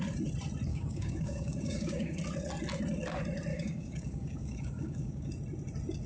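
Fox-body Mustang GT's Ford 302 V8 running at low revs, heard from inside the cabin: a steady low rumble.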